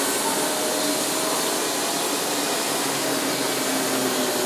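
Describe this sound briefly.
Steady city ambience: a continuous wash of distant traffic noise with faint wavering engine tones.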